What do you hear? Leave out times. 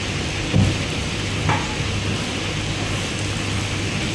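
Chicken coated in chilli spice paste sizzling in a frying pan, a steady even hiss with a few soft knocks.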